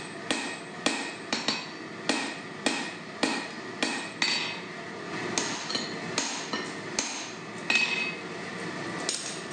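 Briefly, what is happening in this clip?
Hand hammer blows on red-hot steel at a blacksmith's anvil, shaping a claw hammer head from forklift-tine steel, partly struck onto handled forging tools held on the hot piece.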